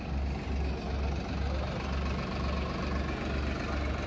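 Tractor diesel engine idling close by, a heavy low throb pulsing about twice a second.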